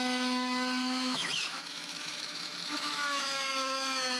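Cordless Dremel rotary tool with a right-angle attachment running, its bit cutting a slot in plywood. The motor's steady whine drops out with a quick downward sweep about a third of the way in, goes quieter and rougher for a moment, and then picks up again.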